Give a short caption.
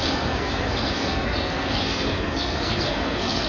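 CSX freight train of tank cars rolling away, its rumble slowly fading, with birds chirping throughout.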